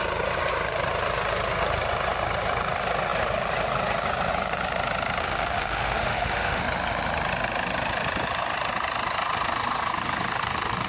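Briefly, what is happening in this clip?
Helicopter coming in to land: its rotor and engine run steadily as it descends and hovers low.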